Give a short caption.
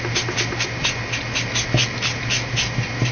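A dry ink brush scrubbed rapidly back and forth over cream cardstock to ink and age it.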